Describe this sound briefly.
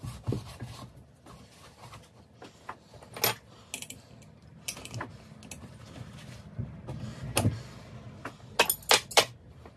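Scattered metal clinks and clatter as wrenches and turbocharger housings are handled and set down on a workbench during disassembly.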